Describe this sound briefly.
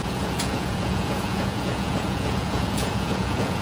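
Automatic bread-baking machine running: a steady mechanical hum and rumble.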